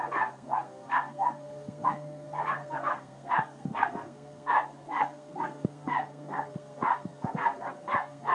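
Small dogs barking rapidly and repeatedly, about two or three barks a second, at an upright Dyson vacuum cleaner. The vacuum's motor runs as a steady hum underneath.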